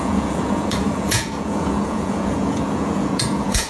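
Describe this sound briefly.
Hammer blows on a steel punch driven into red-hot steel on an anvil.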